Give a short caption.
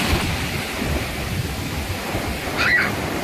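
Ocean surf breaking and washing around a wader, with wind on the microphone.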